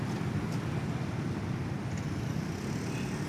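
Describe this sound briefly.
Steady street traffic: cars and motor scooters running as they cross over railway tracks.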